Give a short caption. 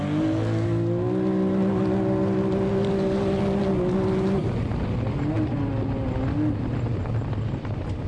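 Off-road vehicle engine under hard acceleration.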